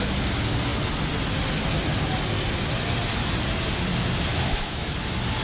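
Steady rush of splashing water from a large tiered outdoor fountain, over general street hubbub.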